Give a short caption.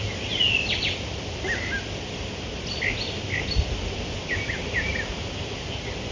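Songbirds giving short chirps, scattered throughout, over a steady low outdoor rumble.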